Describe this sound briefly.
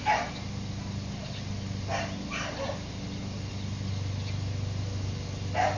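Dogs barking in short bursts.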